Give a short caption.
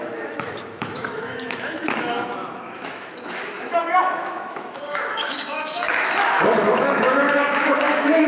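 Live gym sound from a basketball game: voices of players and onlookers calling out, with a basketball bouncing on the court floor.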